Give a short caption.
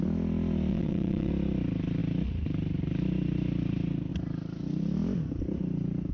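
Enduro dirt bike engine riding a trail.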